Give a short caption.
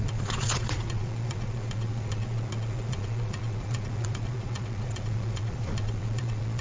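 Room tone with a steady low hum and faint regular ticking, broken by a few handling sounds as a cardboard trading-card box is picked up and handled.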